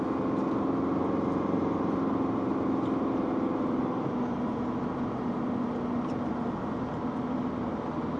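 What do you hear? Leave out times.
Car engine running steadily, heard from inside the cabin, its note dipping and rising again a few times as the throttle is eased and reapplied. Faint scattered ticks and rattles sit over it.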